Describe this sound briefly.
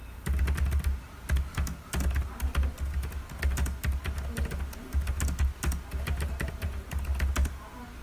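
Typing on a computer keyboard: a continuous, irregular run of key clicks in quick bursts with short pauses, each stroke carrying a dull low thud.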